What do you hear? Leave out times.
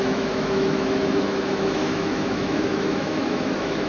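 Old Schlieren traction elevator.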